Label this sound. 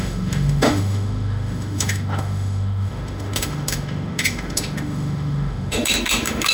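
whisking eggs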